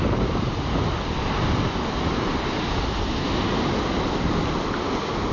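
Ocean surf breaking and washing up over the sand in a steady rush, with wind buffeting the microphone.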